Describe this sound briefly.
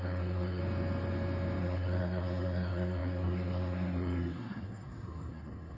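Zoomlion truck crane's diesel engine running at raised revs while the hoist lines are worked.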